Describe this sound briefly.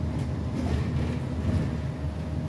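Inside an Optare Solo M950 midibus under way: the diesel engine and drivetrain run with a steady low rumble, and a few short knocks and rattles come through the cabin.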